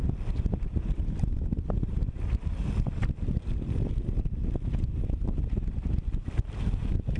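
Wind buffeting the microphone of a mountain bike descending a dirt and gravel trail, with a low rumble of tyres on the loose surface and a constant scatter of small clicks and knocks from stones and the bike rattling over them.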